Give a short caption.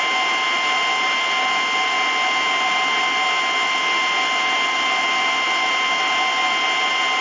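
Aquarium pump and filter running with rushing water: a loud, steady hiss with a constant motor whine over it.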